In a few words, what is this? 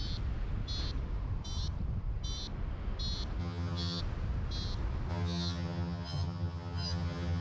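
variometer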